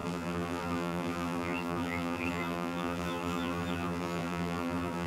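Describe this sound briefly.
African wild dogs twittering: short, high chirps come a few at a time throughout, over a steady low rumble like an idling vehicle engine.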